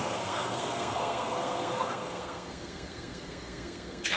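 Steady machinery noise in a tire retreading shop, with a faint whine, then a few sharp metal clinks near the end.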